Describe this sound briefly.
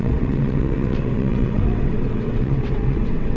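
Hurlimann XA90 loader tractor's engine running steadily as it pulls away towing a loaded trailer, heard from inside the cab. A few light clicks and rattles sound now and then over the engine.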